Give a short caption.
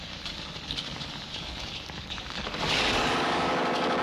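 Fire crackling on a burning figure: a dense run of small snaps and pops.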